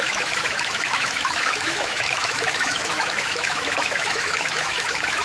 Inkūnai, Lithuania, two streamlets
Two streamlets becoming one
Anykščių rajono savivaldybė, Utenos apskritis, Lietuva, 12 August 2022